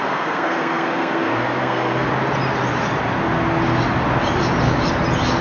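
Three-car X'trapolis electric train approaching slowly, with a steady low electric hum and a higher steady tone over rumbling running noise, growing slowly louder.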